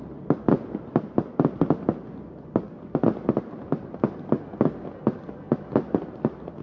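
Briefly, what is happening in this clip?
A fireworks display firing in a dense barrage.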